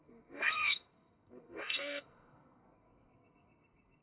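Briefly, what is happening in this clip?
Male common grackles singing.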